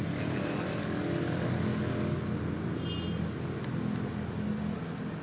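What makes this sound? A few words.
motor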